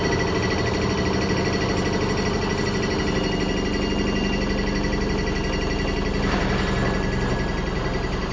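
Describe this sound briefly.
Haier HLC1700AXS washer-dryer combo running its final spin with an unbalanced load, the clothes bunched into one lump in the drum. A steady motor-and-drum hum slowly gets quieter.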